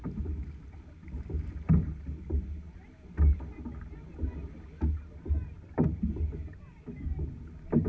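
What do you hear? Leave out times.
Six-person outrigger canoe being paddled at sea, heard from the steering end.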